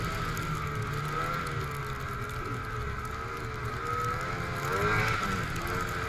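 Snowmobile engine running at speed, its pitch wavering with the throttle; the revs climb and drop back briefly about five seconds in.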